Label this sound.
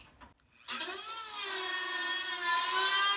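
rotary tool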